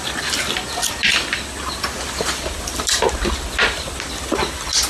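Eating sounds from people eating by hand: chewing and lip smacks with scattered short, sharp clicks, the strongest about 1, 3 and 4 seconds in.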